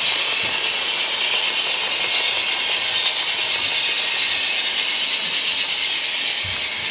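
N scale model passenger trains running on DCC-powered track: a steady, high-pitched running noise of small wheels and motors on the rails.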